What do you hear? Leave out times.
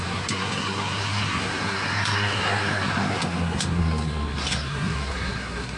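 A vehicle engine idling steadily with a low hum, with a few sharp clicks and short bird chirps over it.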